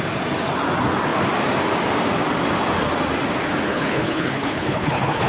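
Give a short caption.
Wind rumbling on the microphone.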